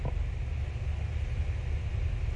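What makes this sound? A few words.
rumble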